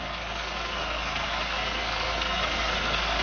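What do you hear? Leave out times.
Truck engine idling, growing steadily louder.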